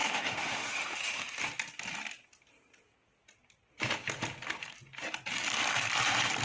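Thin plastic bags lining the compartments of a wooden medicine box crinkling as a hand rummages inside them among dried herbs. There are two spells of crinkling with a short pause of about a second and a half around the middle.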